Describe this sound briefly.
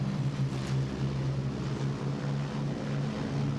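Propeller aircraft engines droning steadily in flight as the plane passes, a low-pitched drone that shifts slightly in pitch.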